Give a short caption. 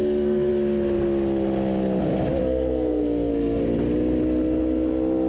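Aprilia RSV4 1100 Factory's V4 engine on a race track.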